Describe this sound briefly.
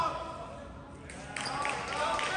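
Indoor volleyball play in a gymnasium: players shouting calls and chatter, echoing in the hall, with sharp smacks of the ball being served and passed.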